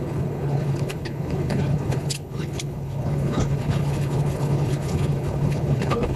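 Scattered metallic clinks and scrapes from locking pliers and drum-brake parts being handled, with the cast brake drum being slid back over the shoes near the end, over a steady low hum.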